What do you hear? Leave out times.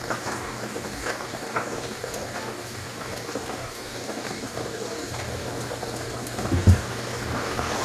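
Eggplant omelettes (tortang talong) sizzling in oil in a grill pan, with scattered small clicks.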